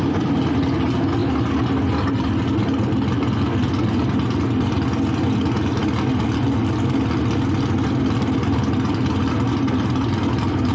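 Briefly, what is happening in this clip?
A Pro Stock Camaro's 500-cubic-inch fuel-injected V8 runs loud and steady.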